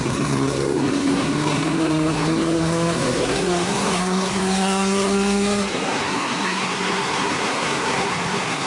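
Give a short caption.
Turbocharged 2.0-litre four-cylinder of a Mitsubishi Lancer Evolution VI at full throttle on a chassis dyno.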